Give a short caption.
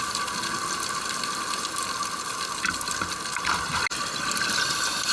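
Scuba diver's exhaled bubbles from a regulator underwater.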